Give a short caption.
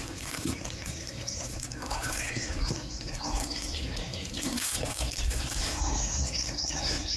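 A puppy chewing a sausage: scattered clicks and small knocks.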